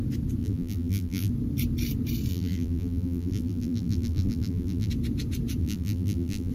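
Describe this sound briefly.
Safety razor with a Polsilver blade scraping through lathered stubble in runs of short, quick strokes.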